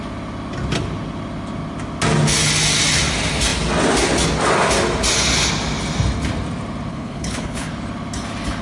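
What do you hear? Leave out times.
Isobaric can filling and seaming machine running: a steady hum broken by several long bursts of hissing gas from its valves, with sharp clunks and knocks as aluminium cans are set on and taken off its platforms.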